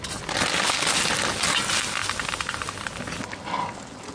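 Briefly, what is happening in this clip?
Cooking sounds from an aluminium soup pot.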